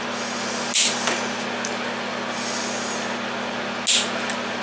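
Two sharp snips as hand cutters cut the tails off nylon cable ties, about three seconds apart.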